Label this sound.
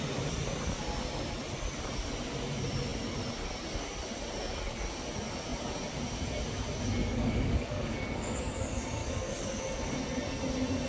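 train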